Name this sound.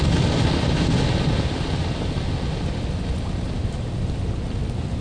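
falling branch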